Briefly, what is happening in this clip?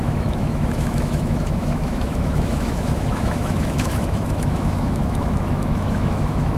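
Diesel engines of two harbour tugboats (4,400 PS and 4,000 PS) running steadily, a low, even drone.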